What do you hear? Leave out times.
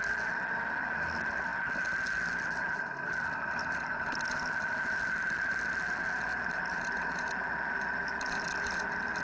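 Motorcycle engine running at a steady cruising speed, heard from a camera mounted on the moving bike, with wind and road noise and a steady high-pitched whine.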